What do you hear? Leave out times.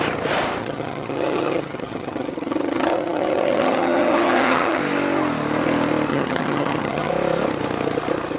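Dirt bike engine revving up and down as the bike is ridden, its pitch rising and falling through the throttle and gear changes.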